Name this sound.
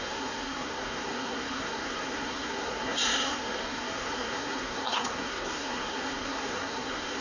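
background hum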